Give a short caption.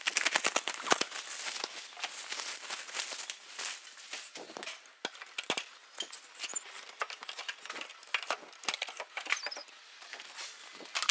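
Irregular knocks, clicks and clatter of a wooden shipping crate being taken apart by hand.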